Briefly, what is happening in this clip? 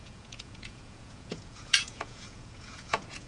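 Scattered light clicks and taps of a CPU water block and its RGB cable connector being handled and plugged in.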